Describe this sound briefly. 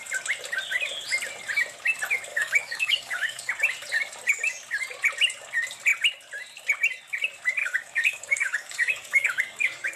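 Yellow-vented bulbul singing in fast, continuous chattering rolls of quick rising and falling notes.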